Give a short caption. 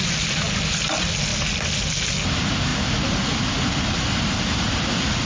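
Fish deep-frying in oil in a cast-iron pot, sizzling and crackling.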